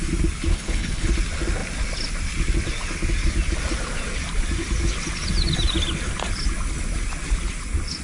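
Steady low rumbling noise on the microphone of an outdoor bankside recording. A bird gives a quick descending series of high chirps twice, about five seconds in and again near the end, with a single sharp click in between.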